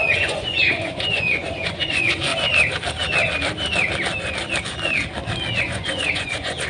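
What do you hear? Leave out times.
Toothbrush scrubbing back and forth in a mouth full of toothpaste foam, a wet rubbing.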